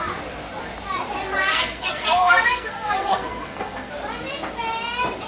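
Children playing and calling out, their high voices coming in short bursts, loudest about one and a half to two and a half seconds in and again near the end.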